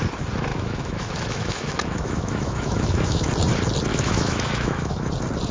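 Walk-behind string trimmer's small engine running steadily as it cuts through thick tall grass.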